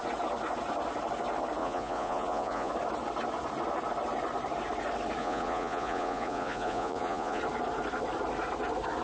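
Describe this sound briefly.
CNC plasma cutter torch cutting metal plate: the plasma arc and its air jet make a loud, steady hiss.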